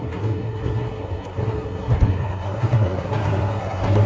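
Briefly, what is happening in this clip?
JR West DEC700 diesel-electric railcar running past.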